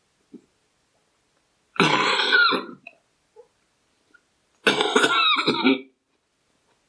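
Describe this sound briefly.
A man eating salad coughs and burps loudly.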